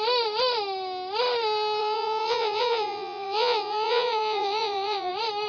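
A high-pitched, wavering, cry-like voice held without a break, its pitch swooping up and down, from the soundtrack of a children's alphabet video.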